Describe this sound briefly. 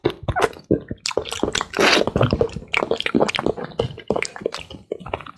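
Close-miked eating.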